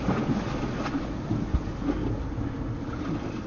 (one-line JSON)
{"title": "Fleury, France - Saint-Pierre-la-Mer", "date": "2021-12-26 15:50:00", "description": "recording in the rocks ( Saint-Pierre-La-Mer", "latitude": "43.18", "longitude": "3.19", "timezone": "Europe/Paris"}